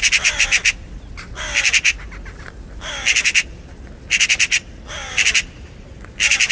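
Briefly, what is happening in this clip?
Raven calling over and over: about two dozen harsh, rasping croaks, some in quick clusters and many sliding down in pitch.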